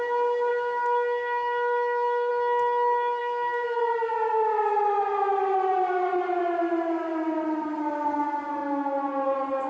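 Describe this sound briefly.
A siren wailing.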